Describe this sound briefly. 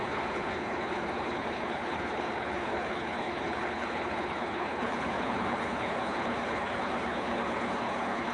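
Diesel engines of a JR Hokkaido KiHa 261 limited express railcar idling at a covered platform.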